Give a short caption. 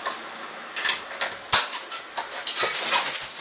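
A Staffordshire bull terrier thrashing and attacking a dried pig's ear chew: irregular bursts of scuffling and rustling, broken by sharp knocks.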